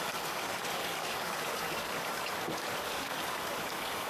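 Harbour water lapping and trickling against moored boats and the dock, a steady wash with faint little ticks, broken by one short knock about two-thirds of the way through.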